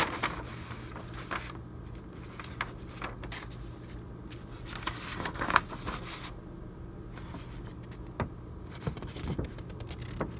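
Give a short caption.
Old vintage paper documents being handled: the sheets rustle, crinkle and scrape in irregular bursts as they are lifted, turned over and shuffled.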